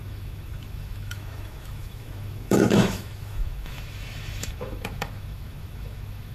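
A short double knock, the loudest sound here, about two and a half seconds in as a model cruise ship is set down on a tabletop, followed a couple of seconds later by a few light clicks from handling it.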